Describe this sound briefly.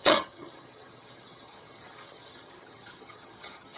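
Bitter melon being stuffed with minced meat by hand.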